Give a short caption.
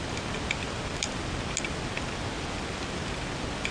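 Irregular sharp clicks picked up by an underwater camera on the seabed, about a dozen scattered through a faint background.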